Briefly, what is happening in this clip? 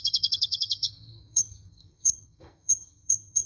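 Kolibri ninja (Van Hasselt's sunbird) singing.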